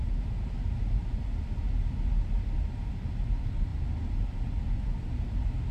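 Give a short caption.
Steady low rumble of road, tyre and engine noise inside a 2019 Ford Ranger pickup's cab while it is driven at about 60 km/h.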